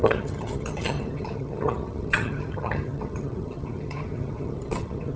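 Near-quiet room tone with a few faint, scattered clicks and ticks, the loudest a little under half a second in.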